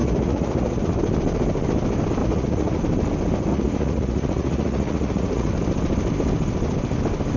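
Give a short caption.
Steady helicopter noise, its rotor and engine heard as a dense, unbroken low rush with a faint high whine on top.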